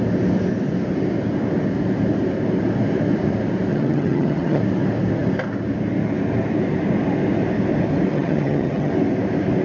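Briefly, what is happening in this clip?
Cabin noise of a Boeing 777-300ER taxiing: a steady low drone from its GE90-115B engines at taxi power, mixed with the rumble of the airframe rolling over the concrete taxiway.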